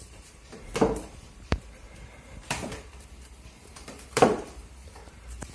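Clear high-heeled sandals stepping slowly down wooden stairs: three heavy heel-and-sole knocks on the wooden treads about a second and a half apart, a sharp single click between the first two, and fainter knocks near the end as she reaches the bottom.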